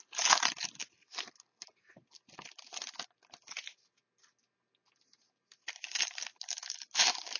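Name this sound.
card pack wrapper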